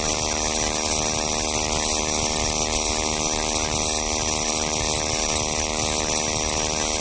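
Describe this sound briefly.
Steady electrical hum, a stack of even tones over constant hiss, picked up by a drain inspection camera's recorder.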